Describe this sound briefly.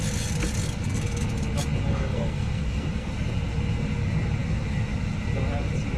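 Fishing boat's engine running steadily with a deep, even rumble.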